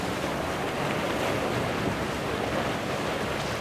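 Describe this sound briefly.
Outboard engines running steadily, a low hum under the wash of breaking waves and spray, with wind buffeting the microphone.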